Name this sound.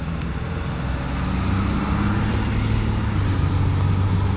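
engine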